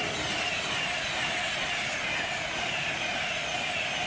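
Electric express train hauled by a Class 91 locomotive passing at speed: its coaches rush by close with a steady noise of wheels on rail and air, and faint whines fall slowly in pitch as the train goes by.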